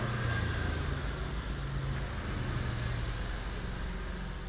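A motor vehicle engine running, a steady low hum that grows louder in the first second and then slowly eases off.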